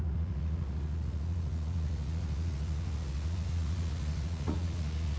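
Steady low drone of shipboard machinery under a hiss of wind and sea. A brief rising chirp about four seconds in.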